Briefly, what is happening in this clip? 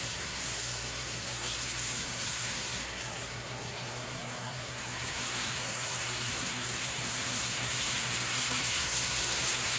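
Water from a garden hose spraying and splashing onto a freshly poured aluminum casting and the ash around it, the hot metal sending up steam.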